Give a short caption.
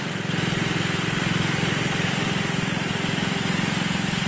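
Motorcycle engine running steadily at an even pace.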